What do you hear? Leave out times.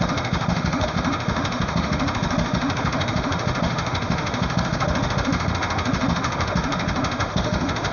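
Antique Eagle 16 hp engine running steadily: a continuous rapid mechanical beat with regularly recurring sharper firing peaks.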